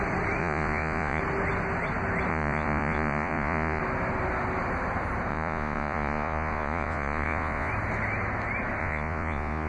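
Steady low hum and hiss of the Ram 1500's 5.7-litre Hemi V8 idling, heard from inside the cab, with the truck in reverse. Faint short chirps recur throughout.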